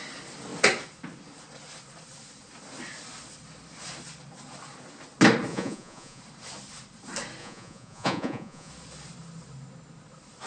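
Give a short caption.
A few sharp knocks and thumps from furniture being handled as a room is searched.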